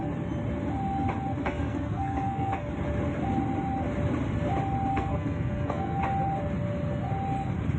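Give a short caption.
Electric commuter train passing close by, a steady rumble with wheels clicking over the rail joints.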